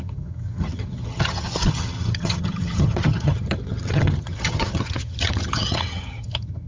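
Cardboard fireworks cakes being handled, with rustling and crinkling of packaging. Sharp knocks come about one and a half seconds in and again about three and a half seconds in, over a steady low hum.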